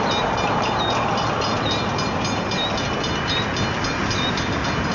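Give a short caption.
Railroad grade-crossing warning bell ringing in a steady repeating pattern, with the crossing stuck activated and no train present.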